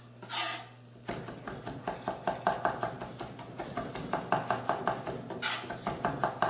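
Chef's knife mincing garlic on a wooden cutting board: a fast, even run of blade taps starting about one and a half seconds in.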